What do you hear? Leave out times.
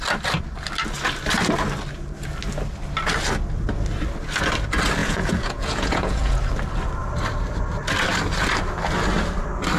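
Steel shovel blades scraping and digging into dry, stony soil, in quick irregular scrapes and crunches.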